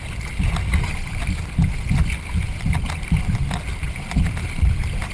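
Two-person racing canoe under way, paddles working the water, with irregular low knocks and thumps.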